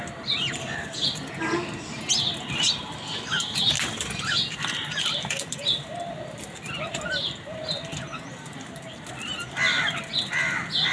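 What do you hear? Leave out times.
Continuous chatter of many short bird chirps and calls, with house crows cawing now and then.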